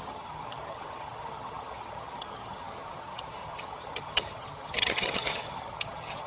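Small handling noises while a figurine is being painted: one sharp click about four seconds in, then a brief crackling rustle and a few light ticks, over a steady background hiss with a faint high whine.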